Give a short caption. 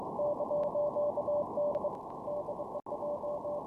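Flex-5000 software-defined radio's receiver audio in CW mode on the 15-metre band: a hiss of band noise through the narrow CW filter, with a Morse code signal as a single steady tone keyed on and off in two stretches.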